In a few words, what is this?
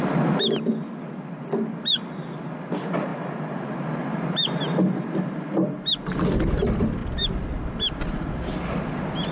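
bird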